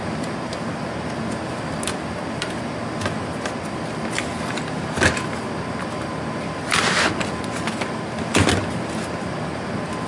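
Sharp plastic clicks and snaps from the ASUS Zenbook UX360C's case as its keyboard top case is pried and lifted off the bottom shell, the clips letting go. Small ticks come throughout, with the loudest snaps about four and a half, six and a half and eight and a half seconds in, over a faint steady hiss.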